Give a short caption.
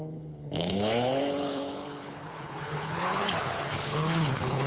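Rally car engines at full throttle, the revs rising and falling rapidly through gear changes and lifts, in several short clips one after another, with a few sharp cracks among them.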